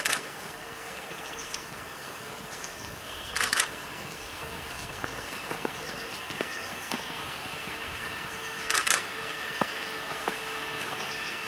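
Camera shutters firing in three short bursts a few seconds apart, over a faint steady hum.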